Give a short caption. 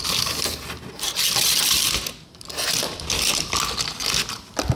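Hands handling a plastic remote-control toy snake and its parts: scattered sharp clicks and taps.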